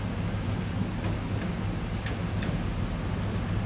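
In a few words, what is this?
diesel locomotive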